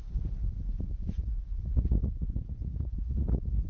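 Wind buffeting the microphone: an uneven low rumble with scattered short knocks.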